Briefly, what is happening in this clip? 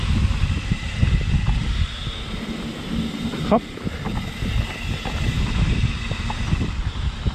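Mountain bike running fast down dirt singletrack: wind buffeting the microphone over tyres rolling on dirt and leaves.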